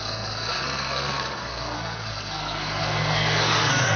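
Twin-engine propeller plane flying low overhead, its engine and propeller noise growing louder as it approaches, with a high tone beginning to fall in pitch near the end.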